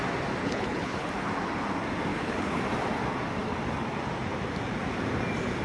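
Gyeongui–Jungang line commuter electric train running along the track with a steady, loud rumble of wheels on rail.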